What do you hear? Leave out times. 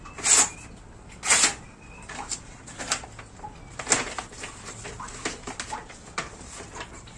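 Knife blade slicing through a sheet of paper in a sharpness test: short crisp rasps.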